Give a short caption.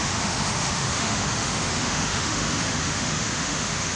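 Steady rushing background noise with a low rumble underneath, unchanging throughout.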